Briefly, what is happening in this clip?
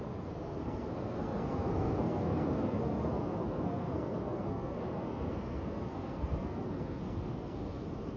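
Surf on a sandy beach.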